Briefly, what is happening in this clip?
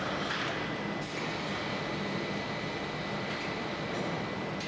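Kataoka film slitter-rewinder running.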